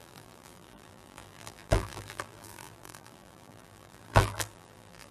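Hands handling paper and a hardback book on a craft mat while a folded signature is set level in the cover: two short knocks, about one and a half seconds in and, louder, about four seconds in.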